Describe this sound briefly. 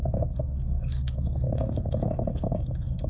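Open-mouthed chewing of a chewy candy by someone wearing snap-in dentures, top and bottom: many wet smacks and clicks over a steady low hum.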